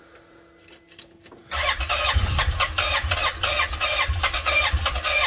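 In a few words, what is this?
engine starter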